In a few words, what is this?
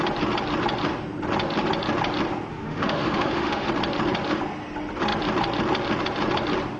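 sewing machine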